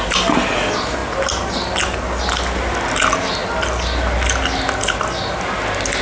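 Close-up chewing of sunny-side-up fried eggs, with many short, irregular mouth clicks and smacks.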